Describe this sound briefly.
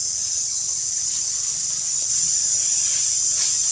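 Steady high-pitched drone of an insect chorus in tropical forest.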